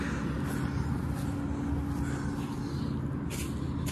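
An engine running steadily at idle, a constant low hum with a steady droning pitch. Two faint brief rustles come near the end.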